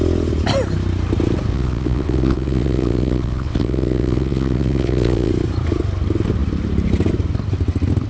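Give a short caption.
Enduro dirt bike engine running and revving on a rough trail, with clattering and scraping from the riding.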